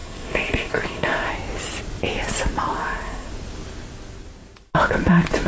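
A woman's soft whispering with a few faint clicks, then, after a brief break about five seconds in, she starts speaking in a soft voice.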